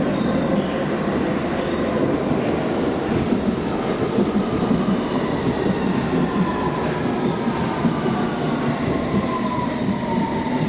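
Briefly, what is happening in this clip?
London Underground train on the platform road, running loud and steady.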